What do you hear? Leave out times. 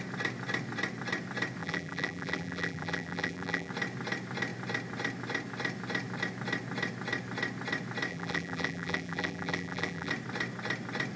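American Stirling Company MM5 Stirling engine running on a mug.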